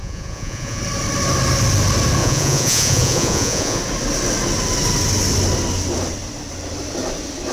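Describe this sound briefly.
BNSF freight train passing at speed.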